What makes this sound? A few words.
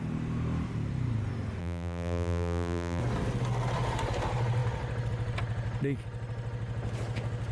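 motorcycle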